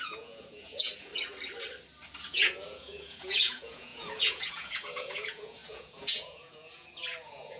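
A flock of budgerigars chattering: sharp, high chirps every second or so over a lower, continuous warbling.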